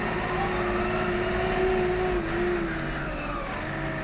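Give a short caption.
Komatsu WA40 mini wheel loader's diesel engine running steadily while it works snow.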